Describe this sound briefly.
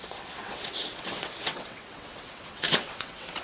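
A 4-month-old Polish Lowland Sheepdog puppy chewing and tugging at a plush dog bed. Soft rustling and scratchy fabric noises come with scattered short clicks.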